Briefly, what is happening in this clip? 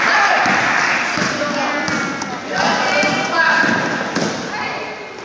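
Indoor basketball game in a gym: a basketball being dribbled on the hardwood floor.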